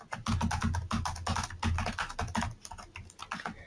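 Typing on a computer keyboard: a quick run of keystrokes starting about half a second in, thinning out near the end.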